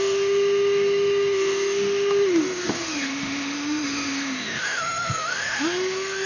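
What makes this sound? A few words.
electric motor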